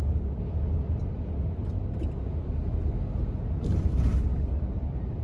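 Heavy truck cruising at highway speed, heard from inside the cab: a steady low rumble of engine and road noise, with a brief hiss about three and a half seconds in.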